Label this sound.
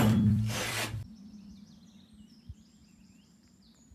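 ratchet strap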